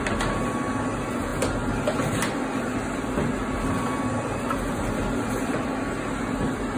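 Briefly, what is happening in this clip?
Eufy robot vacuum running on a hardwood floor, its motor and brushes giving a steady hum.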